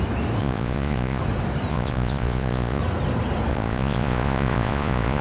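Steady low rumble of outdoor city ambience with a few faint bird chirps.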